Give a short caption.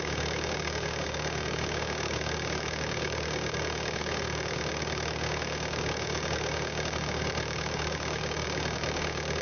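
Diesel engine of a Doosan DX85 midi excavator idling steadily, heard with the engine bay open and the oil filler cap off.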